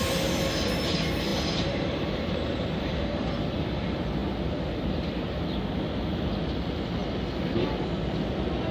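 Steady rumble of a train running on the rails, with faint squealing tones in the first two seconds and a single knock near the end.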